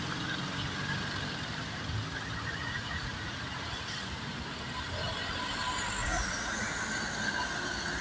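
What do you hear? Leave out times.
Diesel truck engines running as trucks pass on the road.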